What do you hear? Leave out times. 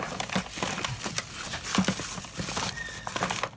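Hands rummaging through a bin of loose wires, heat shrink tubing and small parts: steady rustling and crinkling with scattered clicks and knocks.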